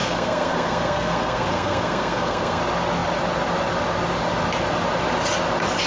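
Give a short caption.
Steady fan-like hum of kitchen room noise.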